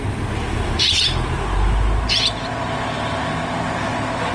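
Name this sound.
barn swallow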